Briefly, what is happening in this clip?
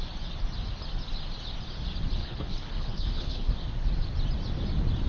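Steady low outdoor rumble with a dense high chirping of birds over it.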